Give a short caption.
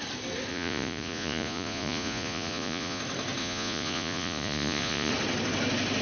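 Steady background noise: an even, continuous hum and hiss with no distinct events.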